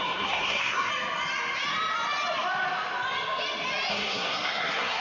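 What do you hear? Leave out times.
Children shouting and calling out over one another during a youth soccer game, echoing in a gym.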